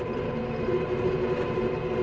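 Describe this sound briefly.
Skid steer engine and hydraulics running a power rake attachment as it works the dirt, heard from inside the cab: a steady mechanical drone whose pitch dips and rises a little now and then.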